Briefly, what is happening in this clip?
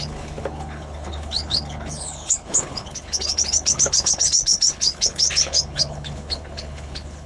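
Small cage birds in a mixed finch and canary aviary, chirping and singing.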